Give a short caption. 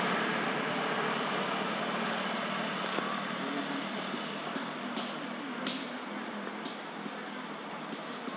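Steady outdoor background noise with indistinct voices.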